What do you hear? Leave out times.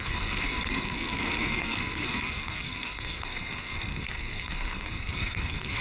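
Snowboard sliding down packed snow, heard through a sealed action-camera housing: a steady muffled hiss of the board on the snow with wind, broken by a few sharp clicks.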